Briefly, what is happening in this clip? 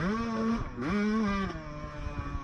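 Motocross dirt bike engine heard close up from on board, the throttle opened and closed over and over. Its pitch climbs and falls back repeatedly as the bike accelerates, shifts and backs off.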